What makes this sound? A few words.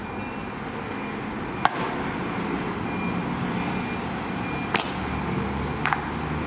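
footsteps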